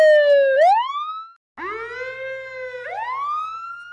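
Police car siren wailing: a falling tone that swoops back up and is cut off about one and a half seconds in. After a brief silence, a second siren starts low over a faint low rumble and rises slowly.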